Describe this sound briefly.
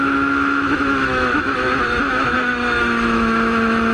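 Wolf GB08-Honda sports prototype's engine heard onboard at racing speed, its pitch climbing steadily as it accelerates and dropping sharply several times under braking and downshifts for corners. A steady rush of wind noise over the open cockpit runs underneath.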